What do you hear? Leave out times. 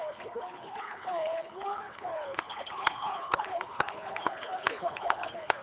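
Spectators' voices overlapping in steady chatter and calls, with scattered sharp taps through it.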